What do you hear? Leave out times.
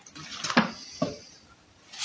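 Hand scrubbing down the cast-iron six-cylinder engine block of an FJ Holden to prepare its surface for paint: fast, steady rubbing strokes in long runs.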